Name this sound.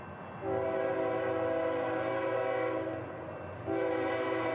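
train horn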